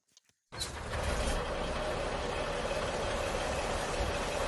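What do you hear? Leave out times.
Engine running steadily.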